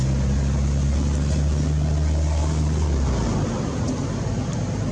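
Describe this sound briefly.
A low, steady motor hum over a broad background noise.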